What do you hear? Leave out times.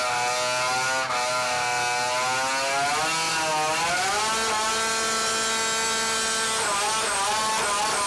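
Turbocharged 50cc Minarelli AM6 two-stroke engine on a dyno test run, revving up and down over and over.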